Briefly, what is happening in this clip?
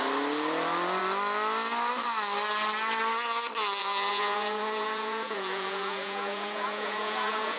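BMW 120d rally car's turbodiesel engine pulling hard away at full throttle.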